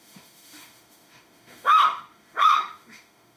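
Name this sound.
dog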